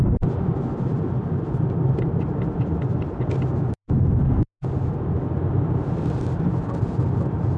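Steady road and tyre noise inside a moving car's cabin at motorway speed, mostly low rumble. It cuts out briefly a few times where the recording is edited.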